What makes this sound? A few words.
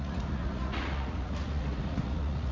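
fish market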